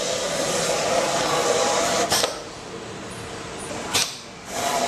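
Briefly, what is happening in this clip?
Industrial automatic pattern sewing machine stitching trouser pocket and velcro seams through a clear template.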